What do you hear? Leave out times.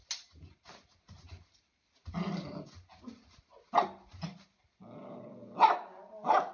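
Small shih tzu dog barking and growling at an unfamiliar tape measure, a wary reaction.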